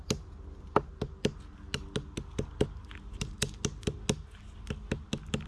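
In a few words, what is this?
knocking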